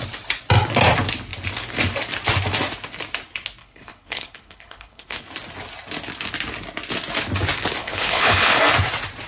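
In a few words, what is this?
plastic packaging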